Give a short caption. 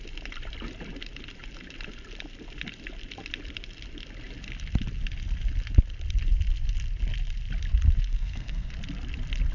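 Underwater sound picked up by a submerged camera.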